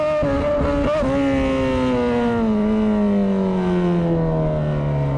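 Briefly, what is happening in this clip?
Kawasaki Z1000's inline-four engine, heard from the rider's seat. It runs steadily.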